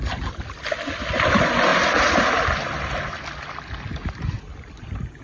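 A large alligator gar thrashing and splashing in the shallows at the bank while it is pulled in. The splashing swells about a second in and eases off after about three seconds.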